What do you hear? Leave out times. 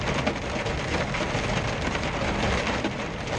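Hail and rain drumming steadily and densely on a truck's windshield and cab, heard from inside the cab while driving through an intense hailstorm.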